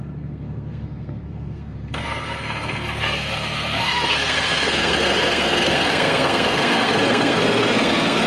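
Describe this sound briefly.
A hammer striking a steel punch to drive out a Jeep Cherokee XJ door hinge pin.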